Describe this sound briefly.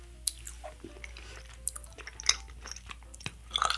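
Close-miked biting and chewing of a Nik-L-Nip wax bottle candy: irregular crisp clicks and crunches of the soft wax.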